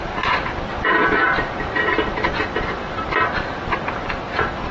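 A spatula scraping and clicking against an air fryer's perforated basket while turning burger patties over: a short scrape about a second in and a few separate light clicks.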